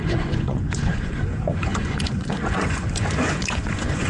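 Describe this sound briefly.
Choppy water lapping and slapping against a small open boat's hull, with wind on the microphone as a steady low rumble and scattered light knocks.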